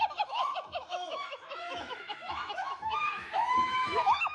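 People laughing hard, one quick burst after another, with a longer drawn-out voiced sound a little before the end.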